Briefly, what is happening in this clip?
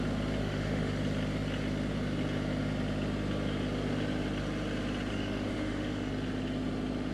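Kioti CX2510 compact tractor's three-cylinder diesel engine running steadily at a constant speed while the tractor drives and works its loader in gravel.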